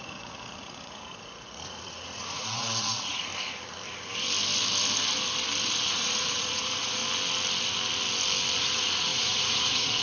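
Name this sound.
string trimmer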